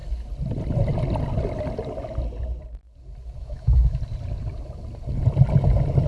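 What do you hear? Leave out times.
Scuba diver breathing through a regulator underwater.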